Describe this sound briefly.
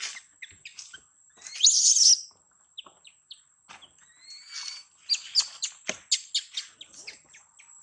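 Infant macaque crying.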